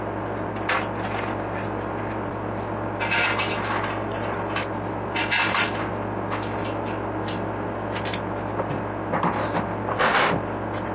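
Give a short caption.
Scattered knocks and clatters of tools and items being picked up and set down on a wooden table top.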